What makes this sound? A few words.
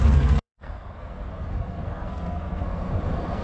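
vehicle engine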